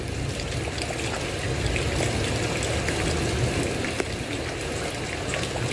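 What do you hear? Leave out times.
Heavy rain falling steadily on a tile roof.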